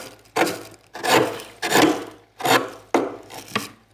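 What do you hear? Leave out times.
Thick frost being scraped off the inside walls of a freezer with a scraper, in quick repeated strokes.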